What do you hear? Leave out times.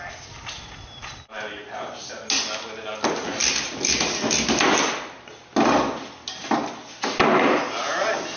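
Coiled plastic ground-loop tubing being handled and dragged across a plywood table: irregular knocks and scrapes.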